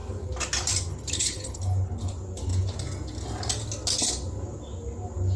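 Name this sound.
pastry cutter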